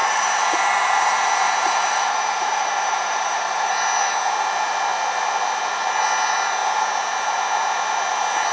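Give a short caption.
Electric heat gun blowing steadily: a rush of hot air with a faint motor whine. It is heating the battery's high-temperature switch to trip the BMS over-temperature cutoff.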